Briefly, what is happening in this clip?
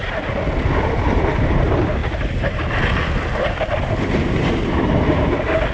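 Wind rushing over a GoPro action camera's microphone while snowboarding at speed. Under it.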